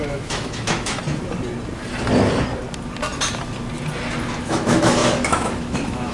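Busy dining room: a background hubbub of diners' chatter with scattered clinks of plates and cutlery.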